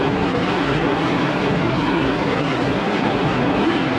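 Gym exercise machine in use, a steady even rushing noise with no distinct beat.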